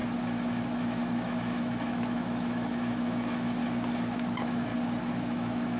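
A dog quietly gnawing and nosing into a torn plush squeaky toy, giving only a few faint ticks, over a steady low hum.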